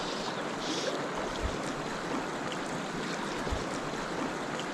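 Shallow, clear river running over cobbles in a steady rush, with a couple of faint low bumps.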